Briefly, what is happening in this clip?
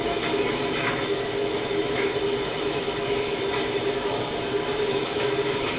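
Steady low hum with room noise, played back through a TV's speaker, with a few faint soft rustles and taps of hands handling the snake and syringe.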